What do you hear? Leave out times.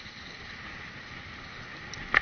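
Steady rush of wind and rolling noise from a moving bicycle.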